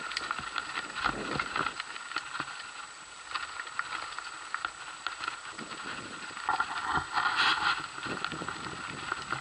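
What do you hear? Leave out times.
Mountain bike rolling over a rough, stony dirt track: irregular clicks, knocks and rattles from the bike and camera mount.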